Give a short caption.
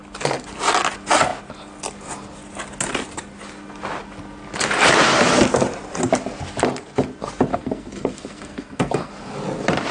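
Cardboard packaging being handled and opened, with a run of knocks and rustles.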